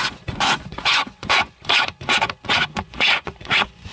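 A screw-on fisheye lens being twisted off a camera right at its microphone: a run of short gritty grating strokes from the lens threads, about three a second.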